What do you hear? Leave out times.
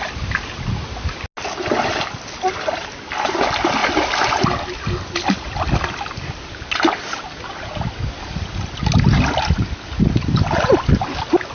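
Shallow stream water splashing and sloshing irregularly as a person wades through it and drags a fish net, over the trickle of running water.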